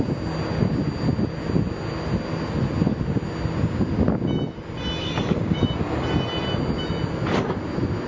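A BART Bombardier-built train stands at the platform with its doors closed, its equipment running with a steady low rumble. About four and a half seconds in, a short run of high beeps sounds, followed by a brief rising sweep about seven seconds in.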